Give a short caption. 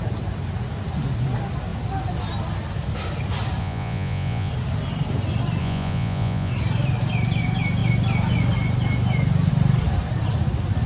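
Forest ambience: a steady high-pitched insect drone.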